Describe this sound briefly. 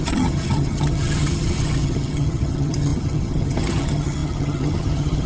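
Steady low rumble of a car's engine and tyres heard from inside the cabin while driving on city streets.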